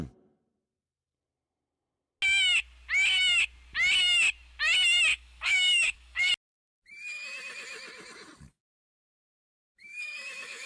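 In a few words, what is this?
livestock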